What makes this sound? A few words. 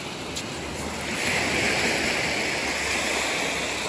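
ocean waves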